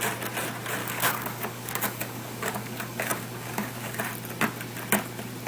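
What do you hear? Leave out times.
A cat's claws scratching a scratching post.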